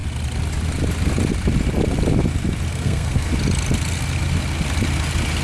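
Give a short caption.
Several vintage farm tractors, mostly red Farmalls with a green John Deere, running at low speed as they drive slowly past: a steady low engine rumble broken by uneven exhaust puffs.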